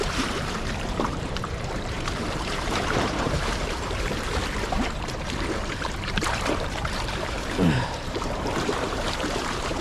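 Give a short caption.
Steady rushing of water below a dam.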